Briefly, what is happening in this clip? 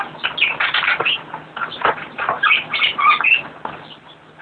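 Scrabbling and scratching at a tube stuck in a desk.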